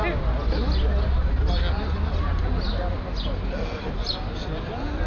walking over Victoria square. The place is quite populated, mainly by refugees, who used to have their tents here recently. Passing a corner where food is distributed to people, and kids are sitting around drawing pictures on paper.
(Sony PCM D50, OKM2)
Athina, Greece, April 2016